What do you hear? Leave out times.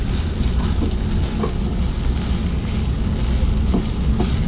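Noodles and vegetables stir-frying in an oiled pan over a high gas flame: a steady sizzle, with irregular clicks and scrapes as they are stirred and tossed.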